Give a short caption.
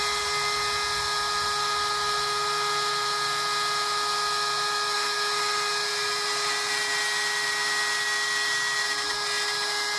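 Trim router on a vertical CNC spinning at a steady high speed, a constant high whine, as it routes a pattern in a plywood sheet.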